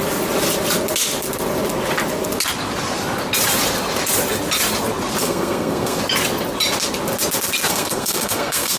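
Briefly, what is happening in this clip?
Charcoal forge with a steady rush of its air blast while the steel blade heats, broken by scattered clinks of tongs, blade and coals.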